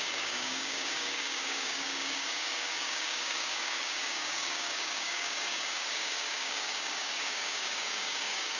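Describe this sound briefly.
Interskol PU-32/1200 wet/dry shop vacuum running steadily.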